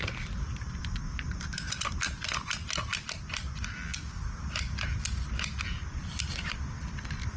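Caulking gun clicking in quick, irregular runs as its trigger is squeezed, pushing Quikrete mortar repair out of the tube.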